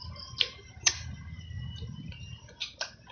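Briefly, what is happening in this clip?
Scattered sharp clicks and taps of someone eating by hand from a plate, about seven in all, over a faint steady high-pitched whine.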